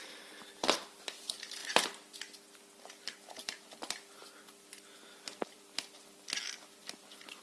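Handling noises from a 1:10 RC rock crawler chassis being turned over and set down on the floor: scattered clicks and light knocks of its plastic and metal parts. The two loudest come about a half and one and a half seconds in, over a faint steady hum.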